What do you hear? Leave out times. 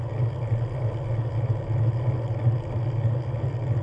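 Steady low rumble of wind on the microphone and tyres rolling on asphalt while riding along at speed.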